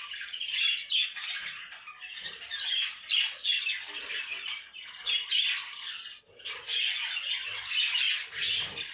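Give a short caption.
A flock of budgerigars chattering and squawking without a break, with wing flaps now and then as birds fly between the perches and the seed bowl.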